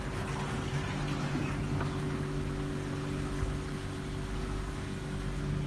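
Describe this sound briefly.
Steady hum of running machinery: a few held tones under an even rushing hiss, with no breaks.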